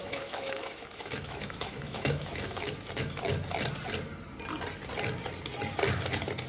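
Metal wire whisk beating a thin egg, sugar and butter mixture in a glass bowl, its wires ticking rapidly against the glass with a wet sloshing.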